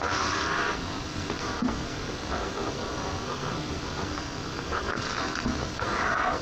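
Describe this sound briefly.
Scattered light clicks of a computer mouse at uneven intervals, with a couple of short rustling sounds, over a low steady hiss.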